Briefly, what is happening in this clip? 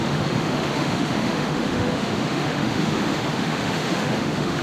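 Steady rushing of water alongside a moving lake excursion boat.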